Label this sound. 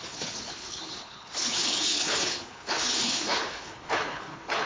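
RC truck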